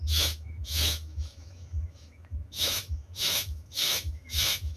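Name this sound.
winnowing tray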